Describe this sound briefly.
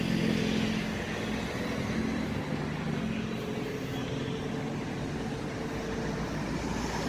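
City road traffic.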